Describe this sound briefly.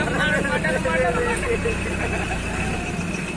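Street traffic.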